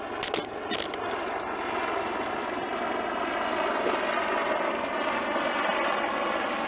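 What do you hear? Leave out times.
An aircraft passing overhead.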